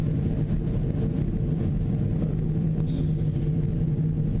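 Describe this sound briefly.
Moving passenger train heard from inside the carriage: a steady, loud running rumble with a few faint ticks.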